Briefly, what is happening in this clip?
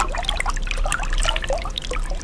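Running water pouring and trickling steadily: a dense, irregular splashing over a low rumble.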